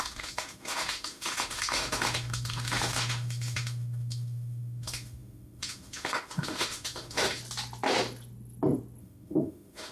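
Plastic snack bag being opened and handled, crackling and crinkling densely for the first few seconds, then in scattered crackles, with one sharp loud crackle about eight seconds in.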